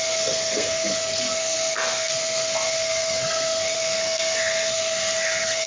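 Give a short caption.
Sliced onions frying in hot oil in a kadai: a steady sizzle with a few small crackles and clicks.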